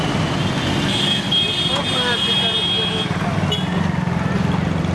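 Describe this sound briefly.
Street traffic with vehicle horns tooting several times, and people talking.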